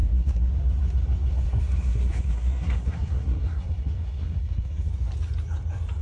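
A loud, steady low rumble with a few faint clicks over it, easing slightly toward the end.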